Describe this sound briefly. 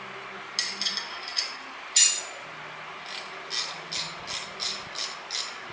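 A 10 mm spanner working the bolts of an air suspension bag's end plate: a few scattered metallic clicks.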